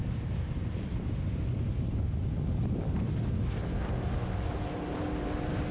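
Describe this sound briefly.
Evinrude outboard motor driving a fishing boat at speed, with heavy wind buffeting the microphone and water rushing along the hull and wake.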